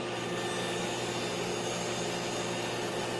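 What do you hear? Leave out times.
Woodshop power tool running steadily.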